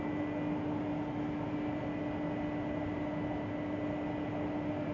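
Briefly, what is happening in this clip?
A steady machine hum: a constant low tone with a fainter high whine over a noisy rush, unchanging in level.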